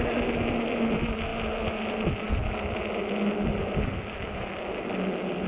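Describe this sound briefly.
Ecotric 48 V fat-tire e-bike under way on pavement.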